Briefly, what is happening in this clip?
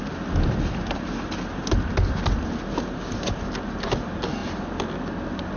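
Rubber door weatherstrip being pressed by hand back onto the door opening of a pickup cab: scattered light taps and rubbing.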